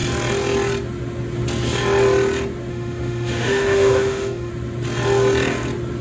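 Belt and disc sander and dust collector running with a steady hum. The edge of a piece of wood is pressed against the spinning sanding disc about five times, each pass a rasping grind lasting about a second.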